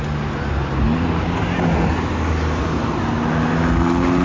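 City street traffic: a motor vehicle's engine hum rising slowly in pitch, getting louder and passing close about four seconds in, over a steady traffic background.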